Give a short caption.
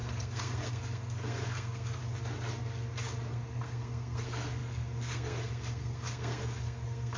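Hands scooping and tossing yellow glutinous rice in a plastic basin: irregular soft rustles and clicks of grains falling against the plastic, over a steady low hum.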